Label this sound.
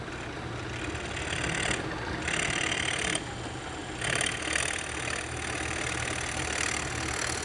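drill press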